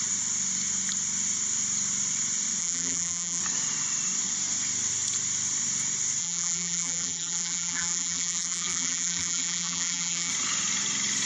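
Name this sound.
motor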